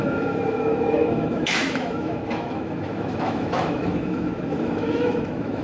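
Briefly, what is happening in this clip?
Metal clinks of an engine's timing chain and parts being handled, a few sharp clicks.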